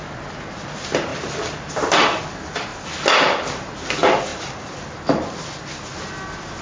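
Plastic wrapping on projection-screen parts being pulled and spread out by hand, rustling and scraping in five short swishes about a second apart.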